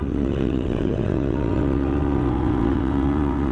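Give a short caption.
Motorcycle engine running under way.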